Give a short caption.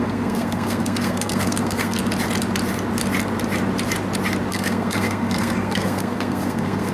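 Irregular light clicks and clinks of the RF handpiece's interchangeable tips being handled and swapped, over a steady low hum.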